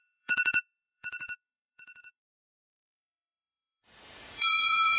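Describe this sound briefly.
A fading echo tail, a short silence.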